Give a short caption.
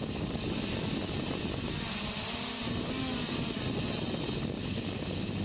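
Hexacopter's six brushless motors and 10-inch propellers running in flight, heard from the camera mounted on the craft: a loud, steady, noisy buzz whose pitch wavers now and then.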